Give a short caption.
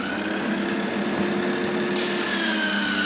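Bench-mounted power sanding disc spinning.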